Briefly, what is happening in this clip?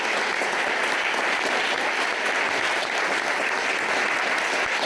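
Theatre audience applauding.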